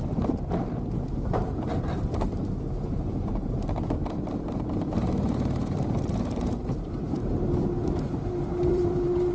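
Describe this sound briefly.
Car engine and tyre noise as the car creeps up a steel ramp into a ferry's car deck.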